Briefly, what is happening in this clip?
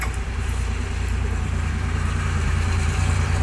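Two diesel locomotives, an EMD GR12 and an ALCo, approaching with a container train.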